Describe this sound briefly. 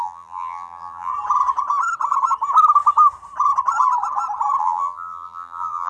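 Several zebra doves (perkutut) cooing at once in overlapping staccato phrases, a dense, unbroken chorus, with faint high chirps above it.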